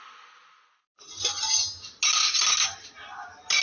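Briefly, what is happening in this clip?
Metal puja utensils being handled and set down, clinking and clattering against each other in a series of sharp clanks.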